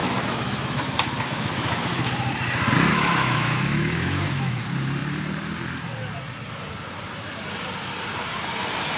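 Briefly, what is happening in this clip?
Street traffic.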